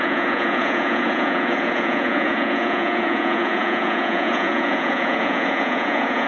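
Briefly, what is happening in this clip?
Firewood processor (log saw-splitter) running steadily under load as it cuts and splits logs.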